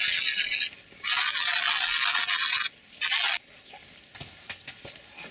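Rustling, scraping noise of leaves in three stretches, the longest about a second and a half, then only a few faint clicks near the end.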